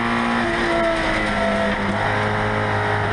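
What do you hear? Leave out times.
Citroën 2CV race car's air-cooled flat-twin engine running hard, heard from inside the stripped cabin.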